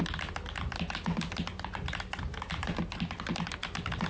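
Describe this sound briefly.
Continuous rapid typing on a Royal Kludge RK68 mechanical keyboard with lubed KTT Red Wine linear switches, a steel plate, a foamed and tape-modded plastic case and Cherry-profile keycaps: a dense run of keystroke clacks.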